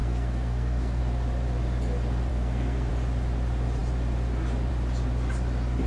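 Steady low hum of an HB-E300 series hybrid railcar's on-board machinery heard inside the cab while the train stands still, with a faint high tone over it and a few light ticks.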